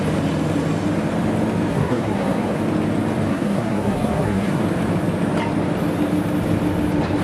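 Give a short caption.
Diesel engine and hydraulics of a long-reach demolition excavator running steadily under load as its crusher jaws bite into reinforced concrete, with a few faint cracks of breaking concrete.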